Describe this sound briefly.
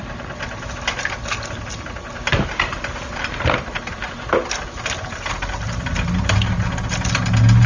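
Scattered light clicks and taps as handfuls of shredded rotisserie chicken are dropped from a plastic bowl into a pot of broth.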